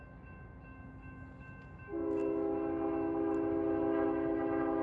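Horn of a Union Pacific GE C45ACCTE (ES44AC) freight locomotive, sounding one long, steady multi-note blast. It starts suddenly about two seconds in as the train approaches a grade crossing, a crossing warning.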